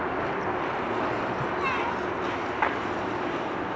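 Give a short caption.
Steady outdoor city background noise: a constant low hum of distant traffic and machinery with a faint drone held underneath.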